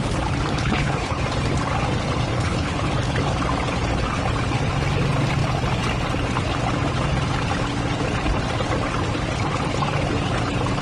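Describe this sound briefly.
Steady rushing hiss of outdoor background noise with a faint low hum, broken by a couple of small sharp ticks.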